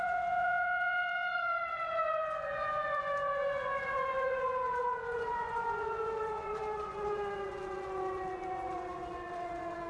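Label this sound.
warning siren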